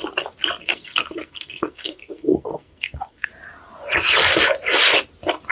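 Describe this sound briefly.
Someone eating spoonfuls of kimchi sujebi, hand-torn dough soup: about four long, loud slurps of broth and dough, with steady wet chewing and mouth clicks between them.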